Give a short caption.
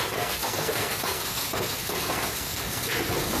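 Heavy thunderstorm downpour: a steady roar of rain on bare ground and corrugated metal roofing, dense with sharp individual drop impacts.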